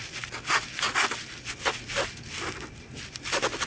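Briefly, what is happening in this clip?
Felt-tip Crayola washable marker writing on paper: a series of short, scratchy strokes as a Chinese character is drawn stroke by stroke, with small pauses between them.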